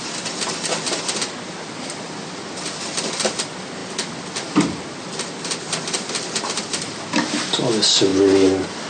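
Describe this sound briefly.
Paintbrush scrubbing blue oil paint onto a canvas, a scratchy rubbing.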